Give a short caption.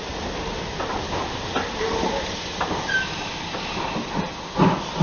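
Steam locomotive with steam hissing.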